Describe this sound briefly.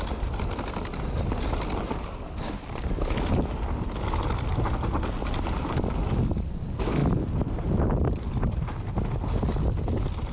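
Wind rushing over the microphone as a mountain bike rolls fast down a dirt trail, with the tyres on the ground and the bike rattling and knocking over bumps.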